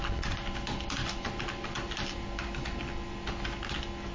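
Typing on a computer keyboard: a quick, uneven run of key clicks, over a faint steady hum.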